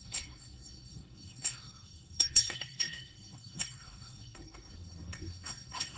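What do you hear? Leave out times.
Small metal parts and a hand tool clinking and ticking against a TL43 two-stroke brush-cutter engine as it is put together by hand: irregular light metallic taps, some in quick clusters, over a steady low hum.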